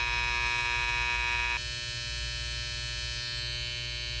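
Babyliss Snap FX cordless hair trimmer running with a steady buzz, then, after a sudden cut about two seconds in, the Stylecraft Saber trimmer running with a quieter buzz. The Snap FX is the louder of the two, about 74 dBA against about 70 dBA for the Saber.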